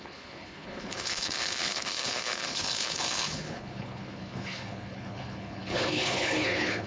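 MIG welder crackling as it lays a weld along the joint between two steel plates, for about two seconds, then stopping. A low steady hum follows, with a second, shorter noisy burst a few seconds later.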